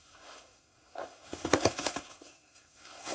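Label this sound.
knocks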